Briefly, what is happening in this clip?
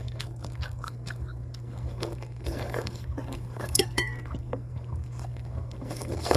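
Two children eating noodles and chicken close to clip-on microphones: chewing and biting, now and then a longer slurp, and chopsticks clicking against plates and bowls in quick, irregular ticks, over a steady low hum.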